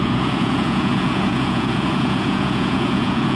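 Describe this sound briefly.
JCB backhoe loader's diesel engine running steadily as the rear backhoe arm digs.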